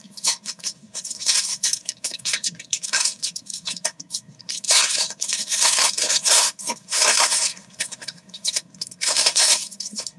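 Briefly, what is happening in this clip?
Foil wrapper of a 2020 Panini Origins Football card pack crinkling and tearing as it is ripped open by hand.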